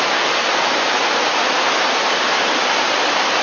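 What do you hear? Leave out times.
A small waterfall and rocky stream: water rushing and splashing over boulders in a steady, unbroken wash.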